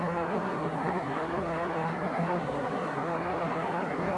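Steady low engine drone with an even wash of background noise, holding level throughout.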